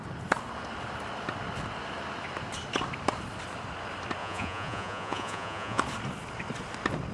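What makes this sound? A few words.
tennis racket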